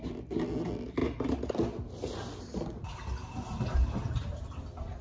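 Scissors snipping and crinkling through a gingerbread kit's packaging in a burst of sharp clicks, followed about two seconds in by a kitchen tap running into the sink.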